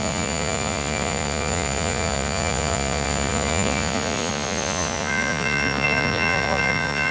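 Diesel freight locomotive running close by with a high whine over its engine rumble. The rumble drops back about three and a half seconds in as the whine falls slightly in pitch. About four and a half seconds in, a steady bell starts ringing.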